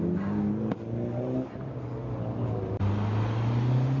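Car engines in slow traffic: one revs with its pitch rising, broken by a sharp crack about a second in. Near three seconds another engine comes in loud and climbs steadily in pitch as it accelerates.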